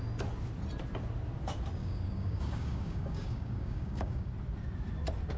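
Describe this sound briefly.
Heavy meat cleaver chopping roast pork belly on a thick wooden chopping block. A few scattered chops come first.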